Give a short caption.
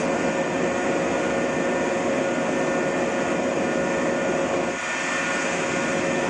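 Electric multiple-unit trains standing at a station platform, their onboard equipment running with a steady hum and several held tones.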